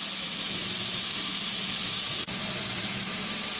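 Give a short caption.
Homemade belt sander driven by a 1 hp bench grinder motor, running free with no work on the belt: a steady hiss from the 36-grit belt over a low motor hum.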